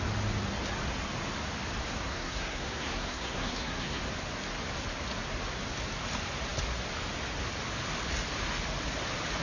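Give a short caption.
Brown floodwater rushing in a swollen river, a steady, even rush of noise.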